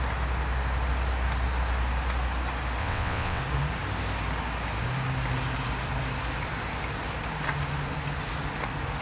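A steady low mechanical hum that shifts to a somewhat higher, quieter drone about halfway through.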